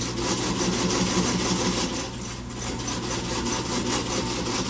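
Singer Featherweight sewing machine starting up and stitching at a quick, even rhythm of about seven stitches a second, its motor humming underneath.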